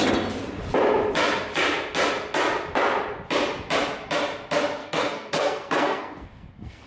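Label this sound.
hammer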